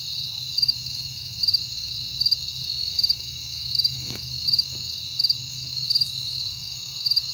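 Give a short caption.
Crickets chirping steadily.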